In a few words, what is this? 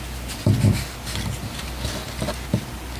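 stapler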